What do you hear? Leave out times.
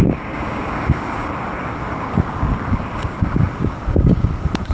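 Outdoor street ambience with wind buffeting the microphone in gusty low thumps.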